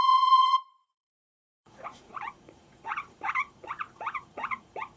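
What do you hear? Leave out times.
Countdown beeps.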